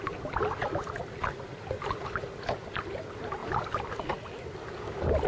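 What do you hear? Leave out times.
Kayak paddling.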